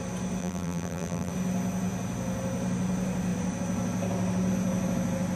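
The discharge screw drive of a sigma kneader-extruder, an electric motor and gear reducer, runs with a steady hum that grows slowly louder as its inverter speed is turned up. The screw is turning forward, in the discharging direction.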